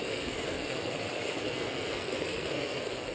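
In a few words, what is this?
creek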